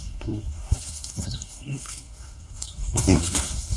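Hereford-Berkshire cross piglets giving short, soft grunts, with a louder run of grunts about three seconds in.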